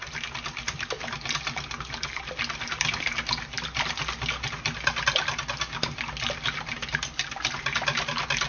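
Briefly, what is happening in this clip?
Wire balloon whisk clicking and rattling rapidly against a stainless steel bowl, beating white chocolate into hot syrup.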